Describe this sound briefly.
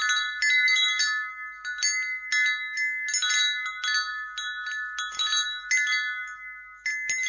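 Wind chime ringing: irregular clusters of strikes on a handful of fixed high tones, each note ringing on and fading before the next cluster.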